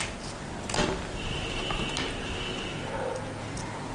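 Scissors snipping through white mount board: a few faint sharp clicks of the blades, the clearest about a second in, then quieter cutting.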